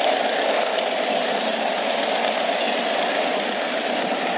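Frisco freight train rolling past, a steady noise of wheels on the rails with no separate knocks or horn.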